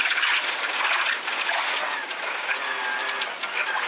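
Toyota GR Yaris rally car's turbocharged three-cylinder engine running hard at stage speed, heard from inside the cabin together with tyre and gravel noise from the dirt road, easing slightly near the end.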